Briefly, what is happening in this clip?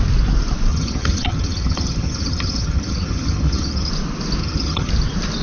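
Woodland ambience: a steady hiss with faint high chirps, broken by a few sharp clicks or knocks.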